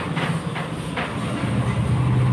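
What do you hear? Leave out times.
Cloth duster rubbing across a whiteboard.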